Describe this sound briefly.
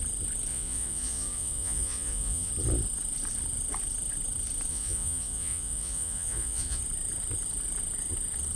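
Night insects, crickets, trilling steadily at a high pitch.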